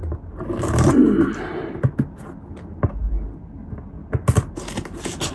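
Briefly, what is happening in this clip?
Plastic shipping bag being cut and torn open and handled, crinkling.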